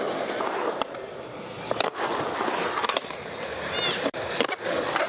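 Skateboards rolling on a concrete bowl, the wheels rumbling steadily, with several sharp clacks of boards striking the concrete and coping.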